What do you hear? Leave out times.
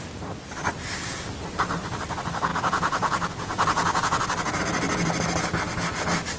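Soft 7B graphite pencil scratching faintly across sketching paper in shading and marking strokes.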